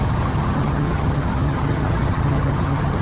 Tolleson Park, McCauley Rd, Smyrna, GA, USA - Quiet Day At The Park
The ambience of a quiet park. There were some people bumping a volleyball around in the distance, as well as some people around the public pool behind the recorder.